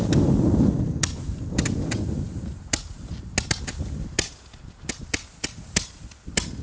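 Four roman candles firing together: an irregular run of sharp pops as they shoot out their red and then green stars, sometimes several a second.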